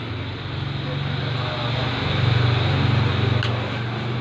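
A motor engine running steadily with a low drone that swells a little past the middle, and a single sharp click about three and a half seconds in.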